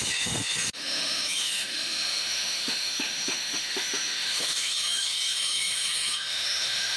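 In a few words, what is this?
power tool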